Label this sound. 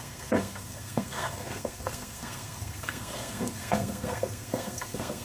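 stirring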